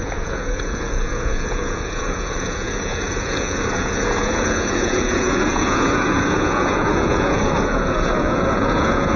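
Electric motor and gear drivetrain of an RC scale crawler whining under load as it crawls over loose gravel and rock, growing louder over several seconds. The drive noise drops away sharply shortly before the end.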